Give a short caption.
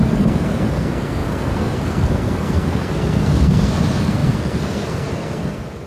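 Heavy thunderstorm.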